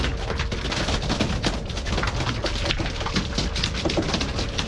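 Wind buffeting the action camera's microphone, a constant low rumble, with a quick scatter of small clicks and splashes over it and a faint steady tone underneath.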